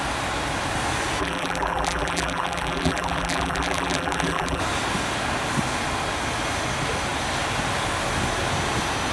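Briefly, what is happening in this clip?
Steady outdoor rumble and hiss of distant traffic-like background noise.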